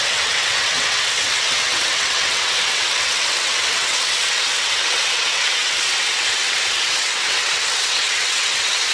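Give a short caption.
Steam hissing steadily and loudly from a standing SAR NGG16 narrow-gauge Garratt steam locomotive, with no exhaust beat.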